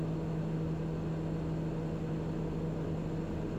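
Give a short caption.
Steady cabin drone of a Daher TBM 960 turboprop in the climb, heard inside the cockpit: an even rush of engine and airflow noise with a steady low propeller hum.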